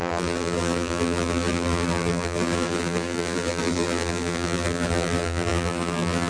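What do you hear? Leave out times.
Mountain creek rushing and splashing over boulders: a steady, continuous rush of water.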